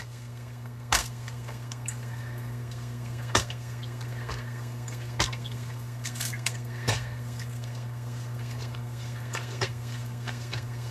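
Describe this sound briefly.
Brass clock movement being swished and turned by hand in soapy water in a sink, with squishy sloshing and about half a dozen sharp clicks as the metal works knock against the sink, over a steady low hum.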